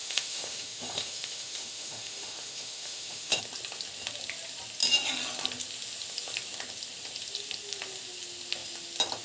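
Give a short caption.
Gulab jamun balls deep-frying in oil, a steady sizzle as they cook through.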